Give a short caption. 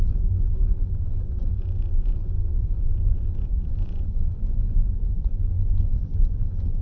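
Passenger train running: a steady low rumble of the carriage rolling on the rails, with a few faint clicks.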